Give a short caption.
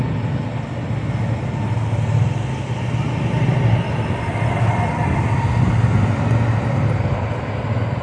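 Light wind buffeting the phone's microphone: a steady, uneven low rumble that swells and eases.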